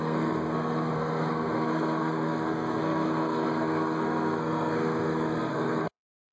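Symphony SA160's four-cylinder Lycoming piston engine and propeller droning steadily, as heard inside the cabin in flight. The sound cuts off abruptly near the end.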